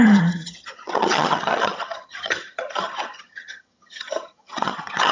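Cardboard hair-dye box being torn open by its flap and a bottle pulled out: crackling, crunching rustles in four or so bursts. At the very start there is a short low hum that falls in pitch, and it is the loudest moment.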